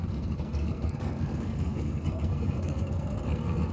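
Drag car's LS V8 engine idling steadily at the starting line, a loud, even low rumble with no revving.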